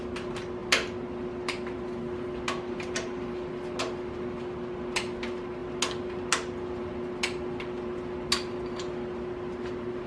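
Torque wrench and socket working round the intake-manifold bolts, re-checking each at 30 ft-lb: about a dozen sharp metal clicks and clinks at irregular intervals, over a steady hum.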